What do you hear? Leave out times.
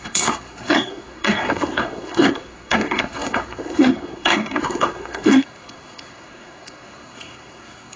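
Metal clicks and clinks of an adjustable wrench working a bearing puller, pulling a ball bearing off the armature shaft of a Hitachi electric polisher.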